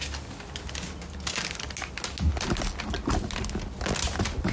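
Clothing and fabric rustling and crinkling as it is handled, with irregular clicks and knocks scattered through.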